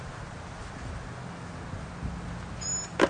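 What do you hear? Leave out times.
A leather knife sheath being slid out of a cardboard box: quiet handling rustle.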